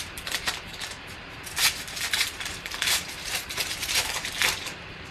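Foil wrapper of a Donruss Optic basketball card pack being torn open and crinkled by hand, in irregular crackling bursts that stop about four and a half seconds in.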